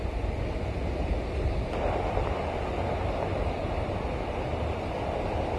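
Steady outdoor noise of surf washing on a beach and wind on the microphone, with a low rumble underneath. The hiss of the surf grows fuller about one and a half seconds in.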